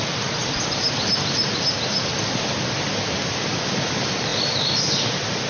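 Steady rushing hiss of a forest creek's flowing water, with a bird giving a quick run of high chirps about a second in and another short high call near the end.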